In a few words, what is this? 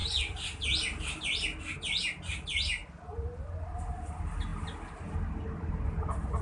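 rooster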